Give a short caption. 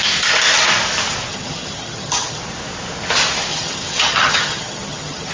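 Paper sheet being unfolded and handled.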